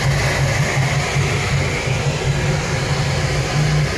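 Qidi X-Plus 3 3D printer running while printing in vase mode: a steady fan whir with the motors humming low in short, uneven on-off pulses as the print head moves.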